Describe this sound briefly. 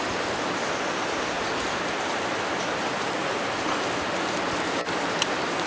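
A steady rushing noise with no speech, broken by a few faint sharp clicks.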